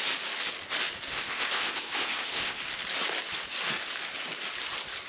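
Handling noise: irregular rustling and crinkling, with a sharp click about three seconds in.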